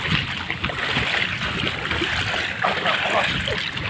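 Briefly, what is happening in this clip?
Footsteps wading through shallow seawater over a rocky reef flat: a steady wash of water with many small, irregular splashes.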